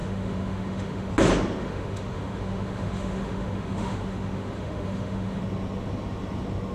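Steady low hum of outdoor air-conditioning units running, with one loud bang about a second in and a few faint clicks.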